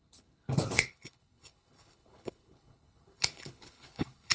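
Secateurs cutting woody panicle hydrangea stems: a short rustle of branches ending in a snip about a second in, then two sharp snips near the end.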